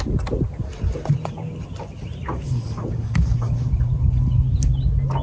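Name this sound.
boat motor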